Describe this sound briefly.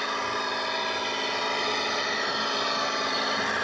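Whine of a radio-controlled Claas Xerion model tractor's electric drive motor and gearbox as it drives and pulls a trailer, steady but rising and falling in pitch as it speeds up and slows down.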